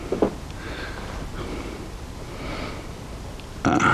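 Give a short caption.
A man breathing out heavily in breathy sighs.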